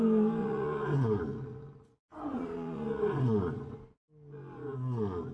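Lion roaring: three long roars in a row, each sliding down in pitch. The first is the longest and loudest.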